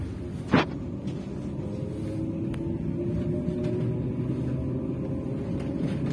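Moving train heard from the coach coupled to a class 754 diesel-electric locomotive: a steady running rumble with a faint hum that rises slowly in pitch over the later seconds. A single sharp knock cuts through about half a second in.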